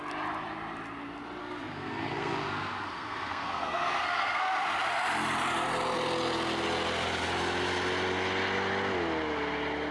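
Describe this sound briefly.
Several high-performance cars passing one after another at speed, their engines revving up through the gears and dropping in pitch at each gearchange or lift, with brief lulls between passes.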